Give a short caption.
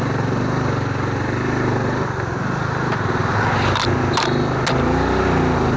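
Motorcycle engine running while being ridden along a narrow road, heard from on the bike, its pitch rising and falling with the throttle. A few sharp clicks and clatters stand out along the way.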